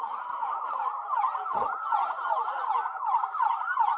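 Several police car sirens sounding at once, their fast rising-and-falling sweeps overlapping into one unbroken wall of sound.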